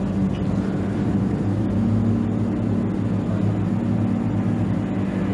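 Low sustained background score: held low notes that shift to a new pitch about one and a half seconds in.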